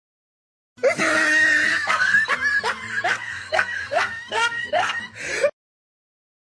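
Laughter: a run of quick ha-ha pulses that starts about half a second in and cuts off suddenly about five and a half seconds in, with dead silence on either side.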